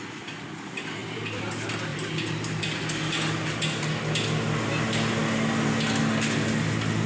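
Honda CG 125's single-cylinder four-stroke engine idling steadily, coming in about a second in, with sharp ticks about twice a second.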